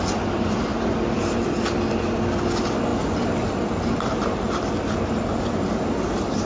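Strips of young coconut palm leaf rustling and rubbing against each other as they are pulled and tucked through a ketupat weave: short, light crackles over a steady background hiss, with one small sharp click a little after halfway.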